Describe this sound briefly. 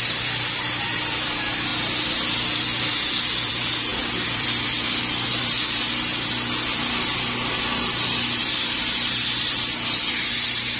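A small electric motor drives a homemade cue lathe, spinning a pool cue steadily with a constant hum and hiss while old glue is rubbed off the cue's handle by hand.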